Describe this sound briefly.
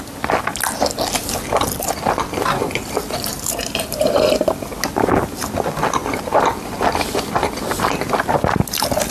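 Close-miked chewing of crispy fried cheese balls: a steady run of wet chewing with many small, irregular crackling crunches from the fried crust.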